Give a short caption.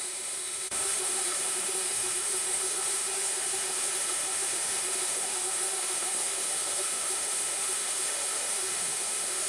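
Horizontal band sawmill running with its blade cutting through a log: a steady motor hum under a high hiss.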